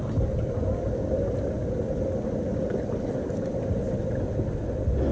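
Steady low rumble with a constant hum.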